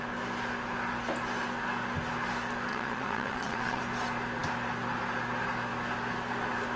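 Steady electric hum of a running microwave oven, with a few faint taps of a kitchen knife on a plastic cutting board as squid is sliced.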